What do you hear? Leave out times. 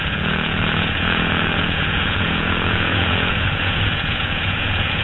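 Dirt bike engine heard from the rider's own bike while riding a trail, its pitch climbing and dropping several times with the throttle.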